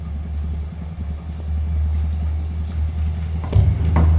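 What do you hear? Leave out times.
Onion pakoda batter frying in hot oil in a kadai: sizzling.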